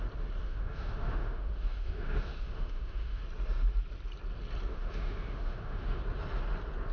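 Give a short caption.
Wind buffeting the microphone over choppy sea water lapping and splashing around a stand-up paddleboard.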